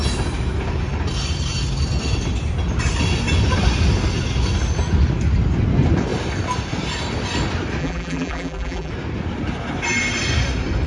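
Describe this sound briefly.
Freight cars rolling past: a steady low rumble of steel wheels on rail, with repeated short high-pitched wheel squeals.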